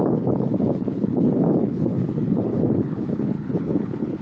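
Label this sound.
wind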